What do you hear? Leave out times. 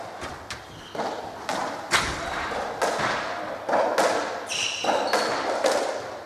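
Racketball rally on a squash court.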